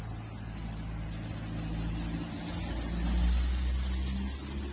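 A car engine running with a steady low hum, growing louder about three seconds in and easing off again near the end.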